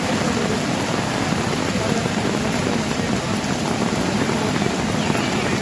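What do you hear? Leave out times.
Steady rush of a monsoon-swollen river in flood, with fast brown floodwater pouring past and over a line of wooden fence posts.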